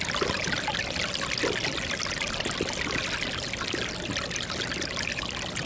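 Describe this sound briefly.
Water sloshing and trickling in a drinking trough as desert bighorn sheep drink at it, with scattered small splashes and laps.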